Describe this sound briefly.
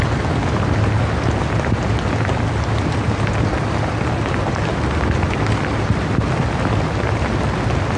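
Steady rain falling outdoors, an even hiss with a scattered few sharper ticks of individual drops.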